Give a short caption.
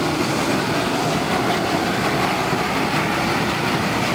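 Steam locomotive OL12-7 and its train of old coaches running past on the rails, a steady loud rumbling rail noise.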